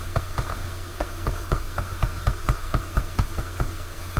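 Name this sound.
computer input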